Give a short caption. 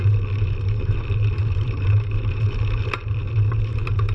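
Mountain bike rolling fast on a dirt trail: a steady low rumble of knobby tyres and wind on the bike-mounted camera, with frequent rattling clicks as the bike jolts over bumps.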